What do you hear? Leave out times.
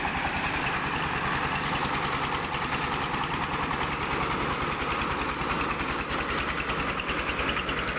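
Diesel engine running steadily under load, driving a rice milling machine as paddy is hulled and milled rice pours out.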